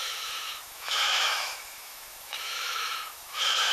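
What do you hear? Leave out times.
A person breathing audibly close to the microphone.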